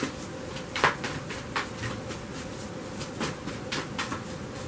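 Tarot cards being handled and shuffled by hand: soft, irregular flicks and taps of the card stock, the clearest about a second in.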